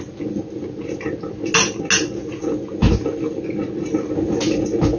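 Eating utensil clinking against a dish twice, close together, about two seconds in, with a couple of soft low thuds later.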